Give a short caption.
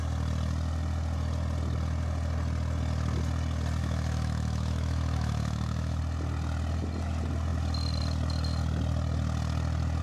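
Hattat A60 tractor's diesel engine running steadily under load as it pulls a mounted disc plough through hard ground that has gone unploughed for years.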